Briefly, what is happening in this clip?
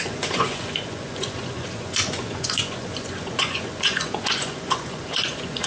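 Someone eating boiled crawfish: shells cracking and peeling, and wet chewing and lip smacks.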